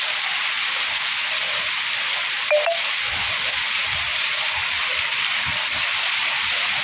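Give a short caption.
Heavy rain falling steadily, an even dense hiss.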